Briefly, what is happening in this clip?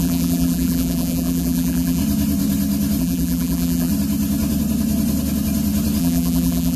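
Turbocharged Honda CB750 SOHC inline-four engine idling steadily.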